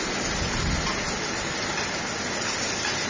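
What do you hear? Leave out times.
Steady rain falling, with a few louder drips ticking now and then.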